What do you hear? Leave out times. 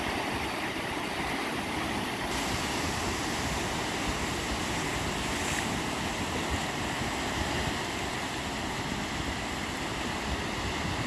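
Surf breaking and washing in over rocks: a steady rush of waves, with wind rumbling on the microphone.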